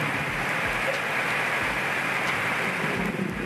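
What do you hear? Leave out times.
Mini multi-function rice milling machine (820 Pro huller) running with unhulled paddy going through it: a loud, steady rushing noise.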